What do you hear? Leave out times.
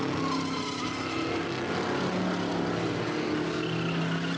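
A pack of street stock race cars running on a short oval, their engines climbing in pitch as they accelerate and dropping as they lift off, over and over as the field laps. Several engines sound at once and overlap.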